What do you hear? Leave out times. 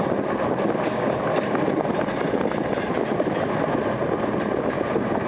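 Steady rushing wind and road noise from a moving car with its window open, with a freight train of tank wagons running alongside.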